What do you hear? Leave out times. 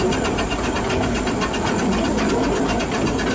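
Hunslet narrow-gauge steam locomotive working a passenger train, its exhaust beats coming in a rapid, even rhythm from the chimney.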